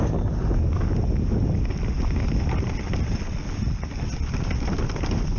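Mountain bike riding fast over a frozen, muddy trail, heard through an action camera: steady wind on the microphone and tyre rumble, with constant quick rattling and knocks from the loose camera and bike over the bumps.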